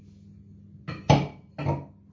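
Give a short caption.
Kitchen utensils being handled as a dry flour-and-sugar mix is tipped from a glass bowl into a metal baking tray: soft faint rustling.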